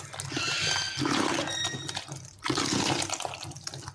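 Spoon stirring a thick yogurt mixture of chickpeas and potato in a plastic bowl: wet, sloppy stirring sounds in uneven strokes.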